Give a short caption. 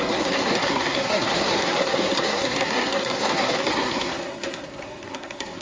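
Heavy rain pouring down in a dense, steady hiss.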